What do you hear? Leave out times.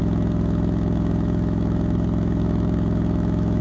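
Triumph Scrambler 1200 XC's parallel-twin engine pulling steadily at cruising speed, heard from the rider's seat.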